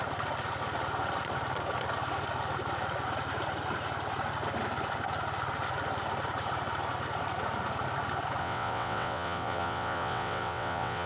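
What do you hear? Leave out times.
A motor running steadily.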